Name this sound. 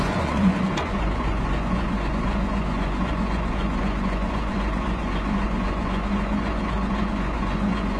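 crane engine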